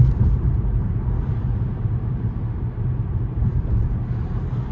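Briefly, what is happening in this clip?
Car driving in city traffic: steady engine and road rumble.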